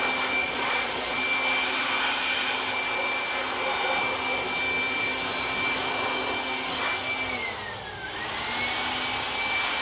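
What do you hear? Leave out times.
Handheld electric blower running with a steady high whine, blowing water off a washed mountain bike.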